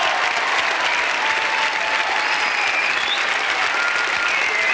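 Large audience in a theatre applauding steadily.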